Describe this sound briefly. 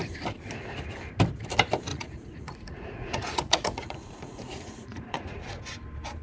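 Razor knife cutting and scraping through the plastic underbody skid plate, with irregular faint clicks and crackles as the panel is pulled and flexed.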